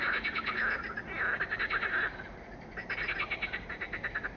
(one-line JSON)
{"title": "Ziekebeemdenstraat, Mechelen, België - Vrouwvlietkikkers", "date": "2020-05-27 22:34:00", "description": "Frogs in the night, Zoom H4n Pro", "latitude": "51.04", "longitude": "4.49", "altitude": "4", "timezone": "Europe/Brussels"}